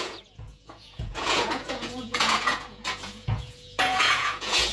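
Plates and a metal cooking pot being handled, clattering and clinking in a series of irregular knocks.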